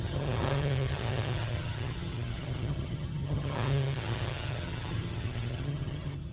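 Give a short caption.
Ford Fiesta ST's turbocharged 1.6-litre four-cylinder engine revved repeatedly at standstill, the pitch rising and falling with each blip. First it plays through the stock exhaust.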